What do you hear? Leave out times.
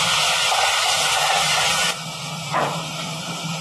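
Chopped tomatoes sizzling as they hit hot ghee and fried onions in a non-stick pan.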